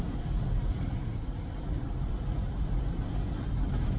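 Steady road and engine noise inside a moving car's cabin: an even, low rumble with no distinct events.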